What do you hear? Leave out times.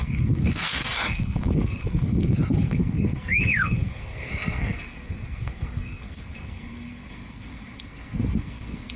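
Breathy rushes of air blown into cupped hands in a failed try at a hand whistle, with no clear note coming out.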